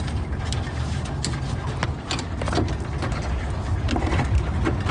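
A few sharp, scattered metal clicks and taps from a hand tool working the loosened upper starter bolt out of the engine block, over a low steady background rumble.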